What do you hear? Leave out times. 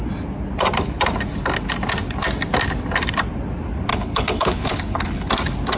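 Small sharp clicks and clinks of a hand screwdriver and screws against the metal chassis and circuit board of an induction cooktop, with wires being handled.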